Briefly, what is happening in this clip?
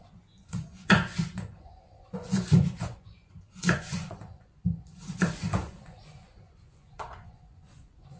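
Kitchen knife chopping green chillies on a wooden cutting board: short runs of quick knocks, about six runs.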